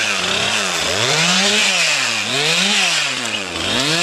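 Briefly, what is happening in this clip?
Chainsaw limbing a felled white pine, revving up for each branch cut and dropping back to idle between cuts.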